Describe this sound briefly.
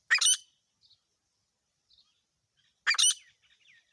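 Grey francolin calling.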